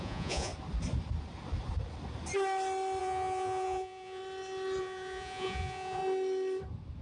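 Cab noise of the Train 18 (Vande Bharat Express) electric trainset running at speed, a rumble with clicks from the track. About a third of the way in the train's horn sounds, a steady pitched blast of about four seconds that dips briefly partway through, and then the running noise comes back.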